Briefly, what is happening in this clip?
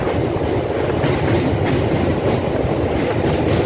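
Electric multiple-unit local train running over a steel truss bridge: a steady rumble with repeated clacks of the wheels over the rail joints.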